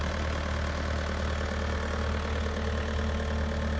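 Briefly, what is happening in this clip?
Bobcat A300 skid steer's 81 hp Kubota turbo diesel idling steadily.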